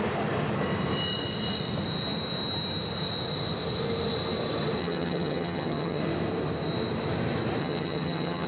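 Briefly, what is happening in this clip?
Double-stack intermodal well cars of a freight train rolling past close by, with a steady rumble and rattle of steel wheels on rail.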